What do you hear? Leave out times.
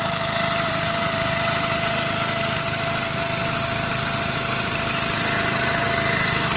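Engine of a Warthog floating pump running steadily at constant speed while it pumps floodwater, with a steady whine above its drone.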